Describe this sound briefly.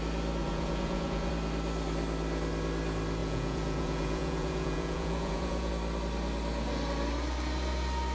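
Truck-mounted crane's engine running steadily as the crane lifts a cut tree top.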